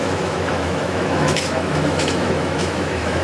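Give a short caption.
Hitachi 870 XXL long-reach demolition excavator working, its diesel engine and hydraulics running steadily while the attachment breaks into concrete. A few short, high metallic squeals come through now and then.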